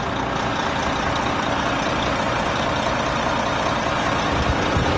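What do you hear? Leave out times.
Renault T460 tractor unit's 11-litre six-cylinder diesel engine idling steadily.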